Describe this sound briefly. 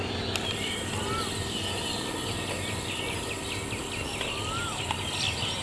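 Birds chirping and calling over a steady background hiss.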